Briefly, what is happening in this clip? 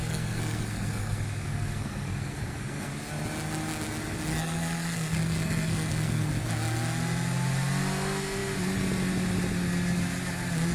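Inline-four 1000 cc sport bike engine heard up close while riding, its note rising and falling with throttle and gear changes.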